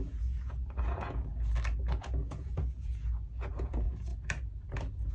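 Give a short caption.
Clear plastic binder sleeves rustling, crinkling and clicking as pages holding photo prints are turned one after another in a ring binder, with many sharp taps and ticks of the plastic.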